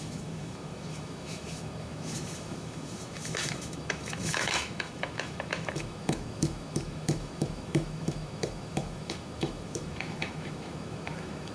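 A foil packet of candy powder crinkles loudly about three to four seconds in as it is emptied into a small ceramic bowl of water, then a plastic spoon stirs the mixture, clicking against the bowl about three times a second.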